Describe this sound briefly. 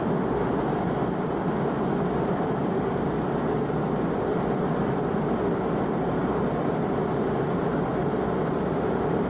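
Steady cabin roar of a McDonnell Douglas MD-88 airliner cruising at high altitude, heard from inside the cabin: the airflow and the rear-mounted Pratt & Whitney JT8D turbofans make one even noise with a low hum running under it.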